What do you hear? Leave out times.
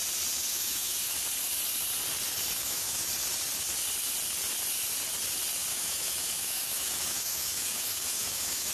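Sandblaster nozzle blasting abrasive onto a truck fender, making a steady hiss as it strips old paint and filler down to bare metal.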